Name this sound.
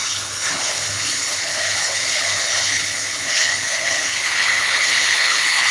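dental suction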